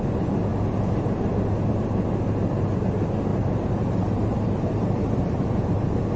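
A steady low rumble and hum of running machinery, unbroken and without change.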